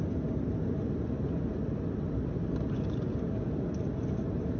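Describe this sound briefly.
Airliner cabin noise in flight: a steady low rush of engine and airflow noise that does not change.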